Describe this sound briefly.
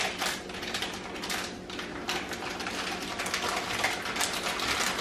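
Plastic wrapper of an individually wrapped cheese slice crinkling as it is peeled open, a fast irregular run of small crackles.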